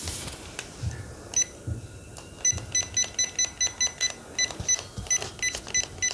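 Pistol-grip 2.4 GHz RC transmitter beeping as its steering-trim button is pressed: a few single beeps, then from a bit under three seconds in a quick even run of short beeps, about four or five a second, as the button is held or pressed repeatedly. A few soft low knocks come with the handling of the transmitter.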